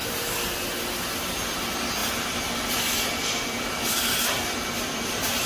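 Steady machine hum with one constant low tone and a noisy wash over it, from a Brother TC-22B CNC drilling and tapping center running.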